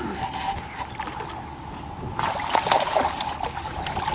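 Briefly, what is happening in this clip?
Water and wind around a stopped bass boat while a fish is reeled in.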